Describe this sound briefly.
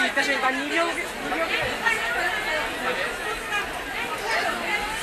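Crowd chatter: many people talking at once, voices overlapping.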